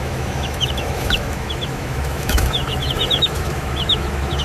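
Two-week-old chicks peeping: many short, high peeps in quick little runs. There are a couple of soft knocks about a second and two and a half seconds in.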